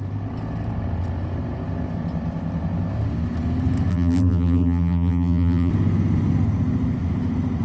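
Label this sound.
bus engine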